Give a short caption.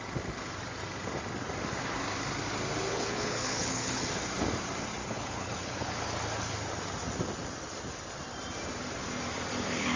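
Motorcycle engine running at low speed in slow city traffic, heard from the rider's seat, with the noise of surrounding cars and vans. A few short knocks come through along the way.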